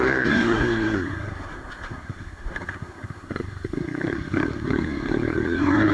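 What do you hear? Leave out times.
Dirt bike engine ridden hard, revving up and dropping back over and over as the throttle is worked. It falls away to quieter running in a couple of places.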